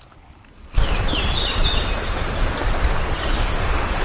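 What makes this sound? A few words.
creek water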